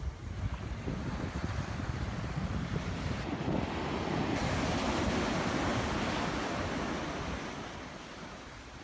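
Surf breaking and a wave washing up the sand, swelling about halfway through and then ebbing away, with wind buffeting the microphone.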